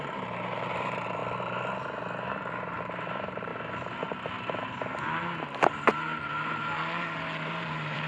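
Model aerobatic airplane's engine and propeller droning, its pitch rising and falling with the throttle as the plane hangs nose-up in a hover. Two sharp clicks about five and a half seconds in.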